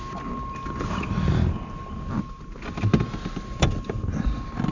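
Handling noises of a person climbing into a car's driver seat: shuffling and bumps with a few sharp clicks, the clearest about three and four seconds in, over a steady faint hum. The engine is not running.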